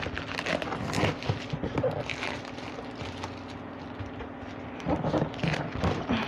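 Cardboard printer box and its packing being handled and opened: scattered rustles and taps, busiest at the start and again near the end, over a steady low hum.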